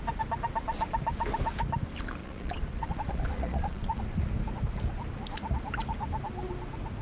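Male western toad calling: a rapid series of short chirps, about seven a second, in three bouts with the first the longest. This is a robust call that fends off a rival male's attempt at amplexus. A faint, high, steady pulsing runs underneath.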